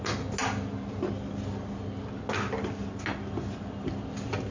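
Hands working an oiled sheet of dough thin on a wooden table-top: a few sharp, short ticks and taps at irregular intervals as fingers press, pull and lift the sticky dough on the surface.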